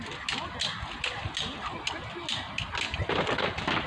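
A long-handled pole pruner working among apple-tree branches: a string of sharp, irregular clicks, two or three a second, with rustling of branches and leaves partway through.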